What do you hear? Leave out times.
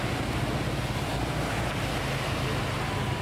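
Ocean surf breaking on the beach, a steady wash of noise.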